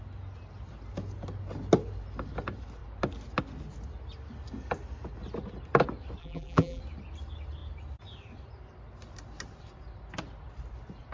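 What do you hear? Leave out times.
Scattered clicks and light knocks of hand work fitting a replacement blower motor resistor.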